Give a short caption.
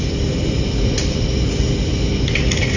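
Scattered light clicks and taps of small plastic toy trucks being handled, over a steady low hum.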